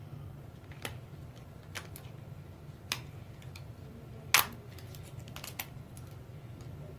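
Scattered light clicks and crackles of fingers picking at the zipper strip on a wrapped plastic LOL Surprise ball, about eight separate clicks with the loudest about halfway through, over a faint steady low hum.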